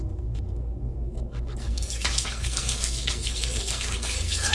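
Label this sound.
water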